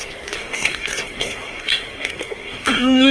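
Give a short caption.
Close-up eating sounds: soft chewing of noodles with scattered small mouth clicks.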